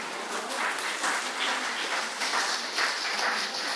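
A group of young children clapping: a dense run of many overlapping claps that swells at the start and keeps going.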